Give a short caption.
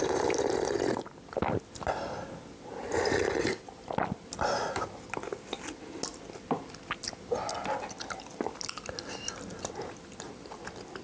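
Close-miked eating of spicy instant noodle soup.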